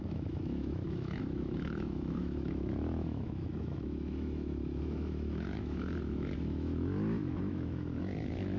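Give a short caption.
Single-cylinder sport quad (ATV) engine running hard.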